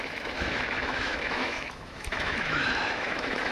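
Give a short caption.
Steady wind noise on an action camera's microphone mixed with a mountain bike rolling fast over a rocky desert dirt trail.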